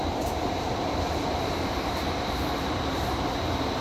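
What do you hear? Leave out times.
Doha Metro driverless train running at speed through a tunnel, heard from inside the car: a steady rumble of the running train with a constant faint high whine over it.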